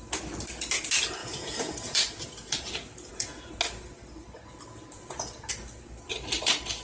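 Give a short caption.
Irregular light clicks and taps from small items being handled on a workbench.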